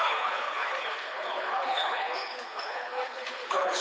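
Voices of players and onlookers talking and calling in an indoor sports hall, with a basketball bouncing on the court a few times and some short high squeaks near the middle.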